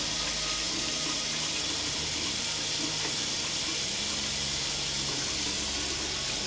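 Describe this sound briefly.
Steady hiss of running water, unchanging throughout.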